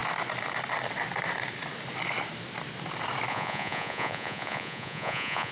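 Scissors cutting through paper in a run of short, irregular snips with paper rustling, over a steady low hum.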